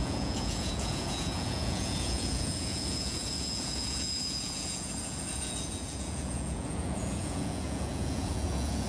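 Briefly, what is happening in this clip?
Freight train of multilevel autorack cars rolling past on a curve: steel wheels squeal against the rail in thin high tones that come and go, over a steady rumble of wheels on track.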